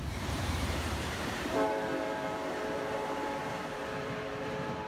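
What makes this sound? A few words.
train horn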